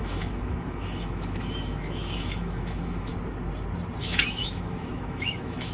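Macrame cord being handled while tying spiral knots: faint rustling with a few short clicks and brief squeaks of cord rubbing on cord, over a steady low hum.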